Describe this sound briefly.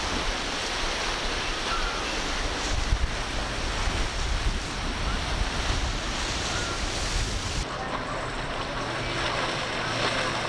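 Waves breaking and surging, with wind rumbling on the microphone.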